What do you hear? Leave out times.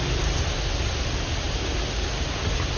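Insects in the field making a steady, high, finely pulsing trill, over a low steady rumble.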